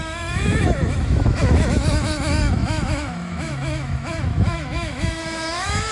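Nitro RC car's small two-stroke glow engine running and being revved, its pitch rising and falling again and again.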